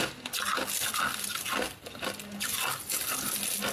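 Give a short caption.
Hard clear ice being bitten and crunched close to the microphone.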